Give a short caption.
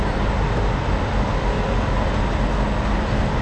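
Steady city street traffic rumble of passing and idling vehicles, with a low steady hum running under it.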